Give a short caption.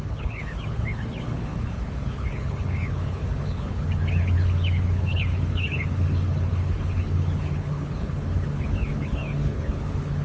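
Honey bees of a freshly hived swarm buzzing around the hive box.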